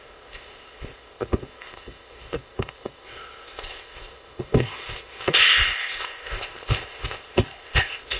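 Footsteps walking quickly over rubble and broken plaster, crunching and knocking about two to three times a second, with a brief hiss a little past the middle.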